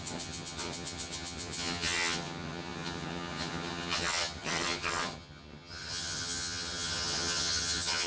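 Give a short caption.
Kitchen tap running into the sink while cooking utensils are washed by hand, with repeated clinks and knocks of metal utensils and dishes.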